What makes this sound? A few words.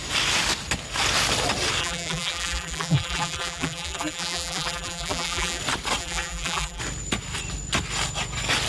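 digging spade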